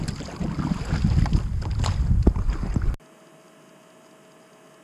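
Kayak paddling: paddle blades splashing in the water, with wind buffeting the microphone. It cuts off suddenly about three seconds in, leaving only a faint steady hiss with a thin hum.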